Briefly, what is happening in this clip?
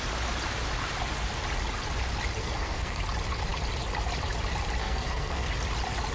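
Swollen brook rushing and pouring through a debris dam of branches under a fallen log: a steady rush of water.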